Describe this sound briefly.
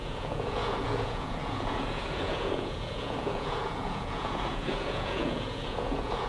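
Wooden planchette sliding across a wooden Ouija board, a continuous rubbing scrape whose strength shifts as it moves, over a low steady hum.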